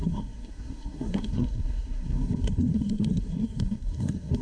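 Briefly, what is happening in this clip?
Underwater sound picked up through a camera housing: a muffled, uneven rumble of moving water, broken by a few sharp clicks or knocks.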